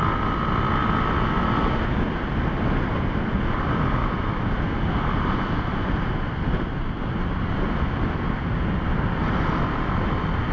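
Honda CB Twister 250's single-cylinder engine running steadily at highway cruising speed, about 85–95 km/h, under heavy wind noise on the microphone.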